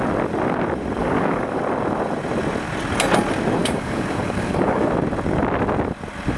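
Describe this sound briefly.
John Deere 310D backhoe loader's diesel engine running steadily while the backhoe boom and bucket are worked on the hydraulics.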